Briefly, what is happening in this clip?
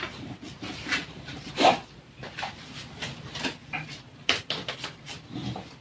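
Cheese being grated on a small flat metal hand grater: a series of short, irregular scrapes.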